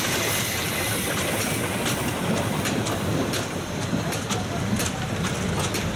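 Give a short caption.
Steam whistle of the metre-gauge 020+020 Mallet 'Blanc-Misseron' tank locomotive no. 101.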